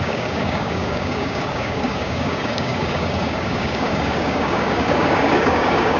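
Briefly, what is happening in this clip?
Creek water rushing over rocks in a small rapid.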